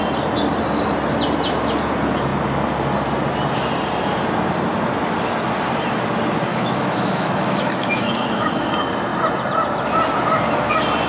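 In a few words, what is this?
rain and birds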